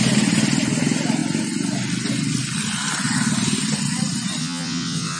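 Bus engine running, its sound getting gradually quieter over the few seconds.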